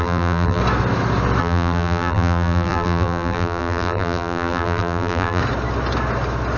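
Renault 656 tractor engine running steadily under load, driving a Renault small square baler as it picks up and presses second-cut clover hay, heard from the tractor seat.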